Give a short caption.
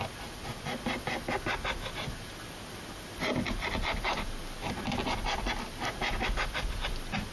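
Kitchen knife cutting along a largemouth bass fillet on a plastic cutting board to remove the pin bones: several bursts of quick rasping scrapes and clicks.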